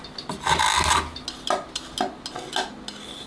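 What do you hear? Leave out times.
A hand gouge cutting and scraping the wooden arching of a violin plate, stroke after stroke.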